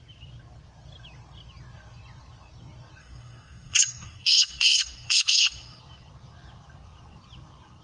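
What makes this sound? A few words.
black francolin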